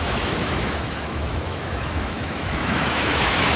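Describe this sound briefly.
Small waves washing onto a sandy beach, with wind buffeting the microphone as a low rumble.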